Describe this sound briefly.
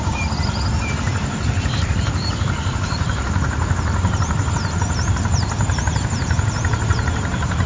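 Steady low rumble under a constant high buzz.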